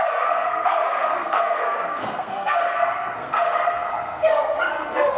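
A dog barking repeatedly in high, drawn-out barks, about one a second.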